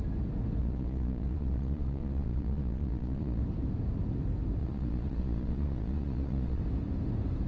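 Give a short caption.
Steady cabin drone of an Airbus A220 in flight: the low, even rush of its Pratt & Whitney PW1500G turbofans and the airflow past the fuselage, with a faint steady hum on top.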